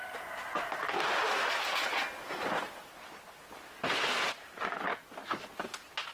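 Plastic tubs and pots being handled on a work table, with rattling, knocking and scraping and a short rush of noise about four seconds in.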